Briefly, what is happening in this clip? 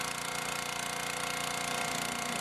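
The 6.5 PS OHV single-cylinder petrol engine of a Jansen HS-22A62 log splitter running steadily, driving the hydraulic pump while logs are split.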